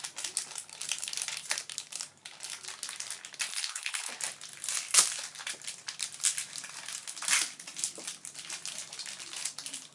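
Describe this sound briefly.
A crinkly foil blind-bag packet being handled and torn open by hand.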